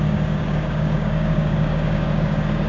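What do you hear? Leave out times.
Kioti NX6010 tractor's diesel engine running at a steady, even speed as the tractor creeps along carrying a heavy hunting blind on its front loader.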